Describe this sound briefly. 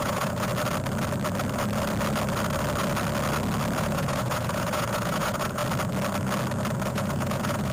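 Quad (ATV) engine running under way, heard from a camera mounted on the machine.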